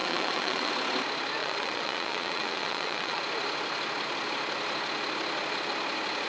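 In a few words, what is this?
truck engine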